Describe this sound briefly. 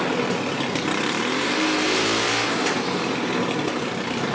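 Predator 212 single-cylinder engine with a Mikuni carburetor running, fitted with a 27.5 jet and a drilled-out main jet. It runs steadily and is revved up and down a few times.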